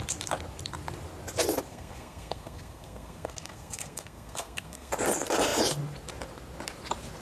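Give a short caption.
Close-up eating sounds of biting and chewing frozen grape jelly gum, partly turned to ice: scattered crisp crackles and crunches.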